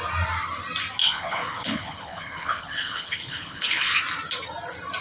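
Mustard seeds and cumin seeds sizzling in hot oil in a pressure cooker, a steady hiss with a few sharp pops and crackles scattered through it.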